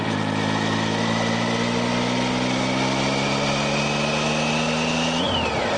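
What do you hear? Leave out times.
Triumph Tiger 800XC's inline three-cylinder engine pulling as the bike rides along, under heavy wind rush on the microphone.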